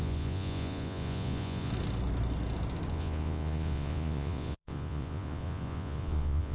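Steady low rumble of a small boat underway, its engine mixed with wind buffeting the microphone, broken by a very short dropout a little past halfway.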